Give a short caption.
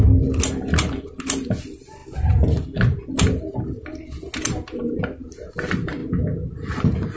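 Irregular clicks and knocks of the plastic housing of a Bosch GWS 600 angle grinder being handled and turned over in the hands, with a new push switch just fitted.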